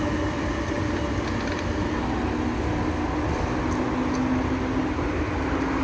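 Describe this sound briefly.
Train passing and moving away: a steady whine of several tones over a rumble, slowly fading.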